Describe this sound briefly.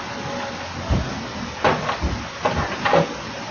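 Sharp clicks and light knocks of cable connectors and metal parts being handled inside a desktop computer case as cables are pulled from the motherboard.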